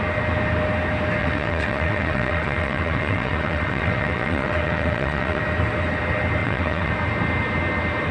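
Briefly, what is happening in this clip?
Tugboat's diesel engine running steadily under load while towing a barge, a fast low throb with a steady whine over it.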